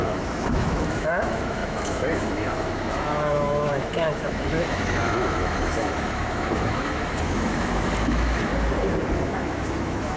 Asola MN, Italy - closing of the open air market square
the sellers are closing the market, packing up their moving booths and putting goods into their vans before leaving. some are sellings last vegetables, some others talking each other before going home
Asola, Mantova, Italy, 24 October 2012, 14:30